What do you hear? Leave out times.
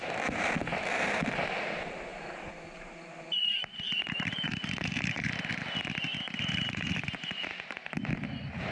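Pyrotechnic bangs and cracks of a night battle: scattered sharp reports.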